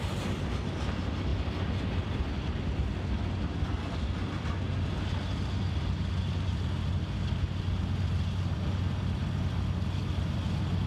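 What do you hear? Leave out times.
Freight train rolling past on the rails: a loud, steady rumble with a low hum underneath.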